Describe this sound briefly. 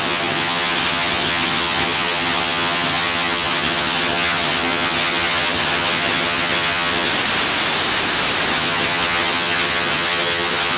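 Waterfall running: a steady, unbroken rush of falling water.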